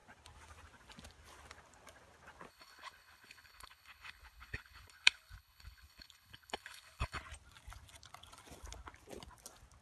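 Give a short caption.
Golden retriever moving about and panting close by, with low rustling throughout.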